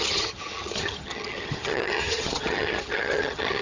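Footsteps and brushing through dry scrub and leaf litter while walking, with a person breathing heavily through the nose. A few short louder rustles or breaths stand out, about a quarter second in, around two seconds in and a little after three seconds.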